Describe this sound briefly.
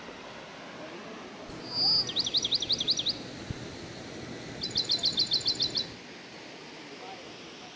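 Steady rush of a waterfall.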